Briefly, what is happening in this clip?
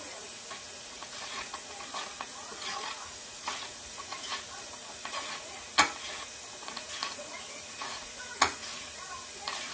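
Hand tools clinking and knocking on metal.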